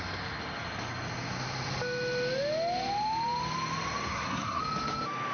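Fire engine siren starting about one and a half seconds in with a slow wail, rising in pitch for about three seconds and then falling, over the diesel engines of Dennis fire engines pulling out of the station.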